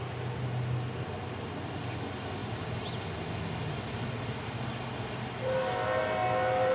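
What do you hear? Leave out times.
Approaching freight diesel locomotive, a GE ES44AH, sounding its horn.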